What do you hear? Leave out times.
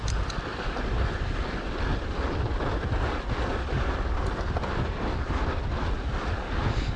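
Wind buffeting the microphone with a heavy low rumble, over the tyre and frame noise of a mountain bike rolling fast down a car-packed snowy road, with scattered clicks and rattles.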